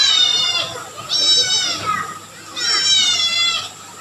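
A cat meowing three times, each meow high-pitched, under a second long and dropping slightly in pitch at the end.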